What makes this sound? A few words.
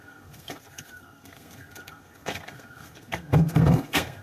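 flower pot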